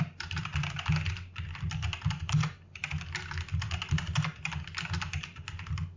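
Rapid typing on a computer keyboard, in quick bursts of keystrokes with short pauses between, and one harder keystroke about two and a half seconds in.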